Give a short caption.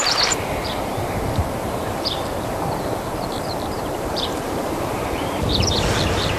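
Shallow river rushing steadily over stones.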